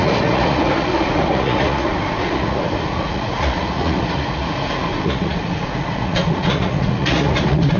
新北市汐止區, Taiwan - Inside the train compartment
Inside the train compartment, Train compartment connecting channel, Zoom H2n MS+XY